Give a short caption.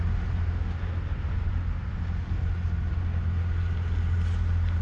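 Steady low wind rumble on a GoPro action camera's microphone while riding a mountain bike on a paved path, with tyre noise beneath it. There are a few sharp clicks and knocks.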